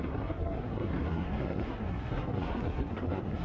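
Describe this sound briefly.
Wind rushing over the microphone of a Gatoma 200 motorbike being ridden at speed, a loud, steady roar that covers the bike's own running.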